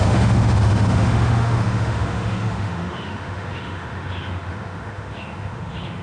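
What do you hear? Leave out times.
A vehicle passing by.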